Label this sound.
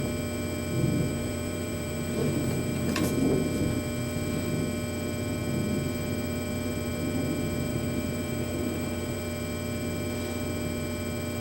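hum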